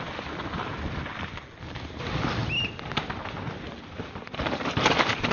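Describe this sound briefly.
Downhill mountain bikes passing on a wet dirt course: tyres in mud and rattling bikes come and go in several rushing passes.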